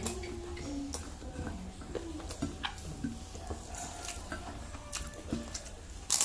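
Close-up eating sounds: wet chewing and mouth clicks along with fingers working through rice on a plate, then, a little before the end, a louder crunchy bite into a fried snack.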